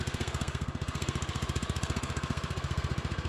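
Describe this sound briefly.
The small gasoline engine of a power sprayer runs steadily at a fast, even throb, driving the spray pump.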